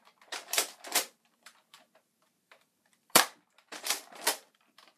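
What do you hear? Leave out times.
A modded Nerf Alpha Trooper pump-action dart blaster with an upgraded 5K spring, firing.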